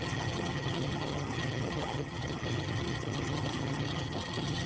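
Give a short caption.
Steady wind rush and road noise from a road bike in motion, heard on a camera mounted on the bike.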